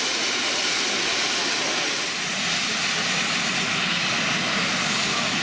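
GWR Castle Class 4-6-0 steam locomotive 5043 standing and blowing off steam at its safety valves: a loud, steady hiss, the sign of the boiler at full working pressure.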